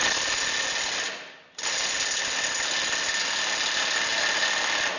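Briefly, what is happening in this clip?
Cordless impact wrench hammering on a heavy truck's wheel lug nuts in four bursts.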